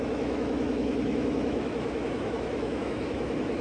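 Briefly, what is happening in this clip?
A ferry's engine drones steadily.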